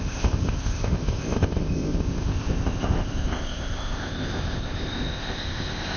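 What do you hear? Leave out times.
F/A-18 Hornet jet engines running, a steady roar under a high turbine whine.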